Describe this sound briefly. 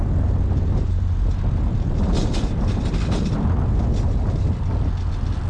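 Steady wind rumble on the microphone and road noise from a bicycle riding at speed.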